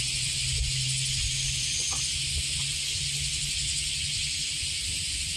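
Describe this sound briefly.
Steady, high-pitched chorus of insects, with a faint low rumble underneath and a few faint ticks.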